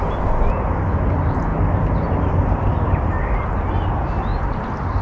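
Steady outdoor background noise with a few faint, short bird chirps.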